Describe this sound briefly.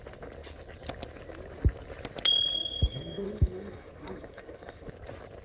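A pot of curry boiling hard, with a steady bubbling.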